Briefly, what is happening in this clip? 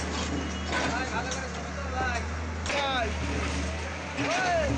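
Diesel engine of a CAT backhoe loader running steadily while its bucket breaks down a brick building.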